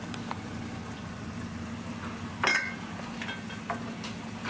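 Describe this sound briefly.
Onion being sliced on a plastic mandoline with a hand guard: scattered short clicks of the blade and guard over a steady low hum.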